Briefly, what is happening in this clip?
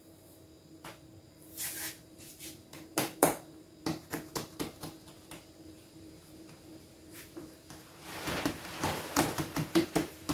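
Hands working ensaimada dough on a paper-lined table: scattered light taps and paper rustles.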